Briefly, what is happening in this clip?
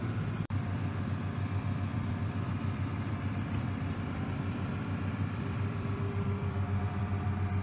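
Tractor engine running steadily, heard from the driver's seat.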